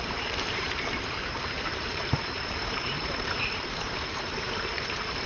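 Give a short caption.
Steady rush of running water.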